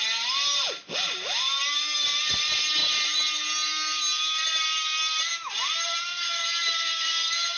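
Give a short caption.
Die grinder with a rotary burr grinding out a crack in a cast aluminum transmission case: a steady high whine over a hiss of cutting.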